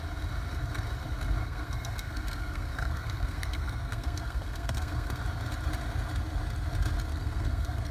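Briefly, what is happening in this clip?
Indoor fountain fireworks spraying sparks.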